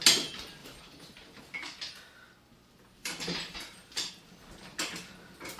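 Wheeled garden cart being pushed over a bare wooden floor, its body and wheels rattling with irregular knocks and clatters.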